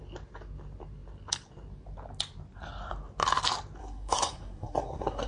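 Close-up chewing and crunching of raw vegetables, a run of small crackly crunches with a few louder, sharper crunches about three and a half and four and a half seconds in.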